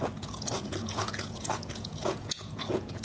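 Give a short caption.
A person biting and chewing whole peeled garlic cloves: many quick, irregular crisp crunches mixed with wetter chewing sounds.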